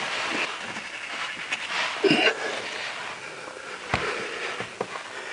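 Breathing of a man working under a car, with a few light clicks and knocks of hand tools against the underside, one sharper knock a little past halfway.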